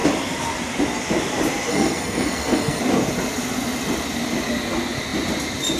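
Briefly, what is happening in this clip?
London Underground train running through on the rails, its wheels knocking over rail joints in a quick rhythm.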